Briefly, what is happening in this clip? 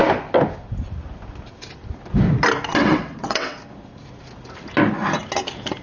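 Irregular metal clinks, knocks and scrapes as the old water pump is worked loose from the 2.4 L Toyota four-cylinder (2AZ-FE) and pulled out.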